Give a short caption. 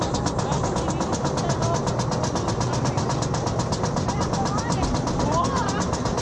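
Roller coaster train climbing the lift hill: a steady mechanical rattle and clatter from the lift and the train's wheels on the track.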